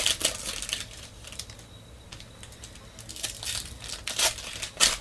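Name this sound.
card pack wrapper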